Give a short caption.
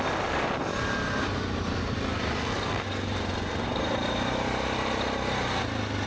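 ATV engine running under way.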